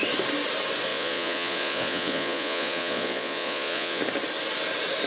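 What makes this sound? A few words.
hand mixer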